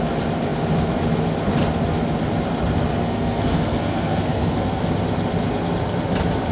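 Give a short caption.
Diesel engine of the Shoreline Suncruisers bus 27 (J800 SSB), heard from the rear seats: it runs steadily under way with scattered rattles from the body and fittings.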